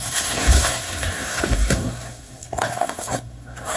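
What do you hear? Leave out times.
Tissue paper rustling and crinkling as it is unwrapped from a watch box, faint, with a few short sharp clicks and taps of the box being handled.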